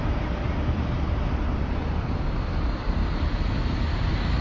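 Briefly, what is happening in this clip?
Steady city street ambience: road traffic noise with a low rumble, without a break.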